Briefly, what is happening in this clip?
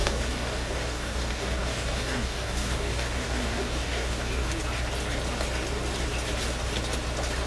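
Water trickling and splashing steadily down inside a PVC aquaponics grow tower, under a steady low hum.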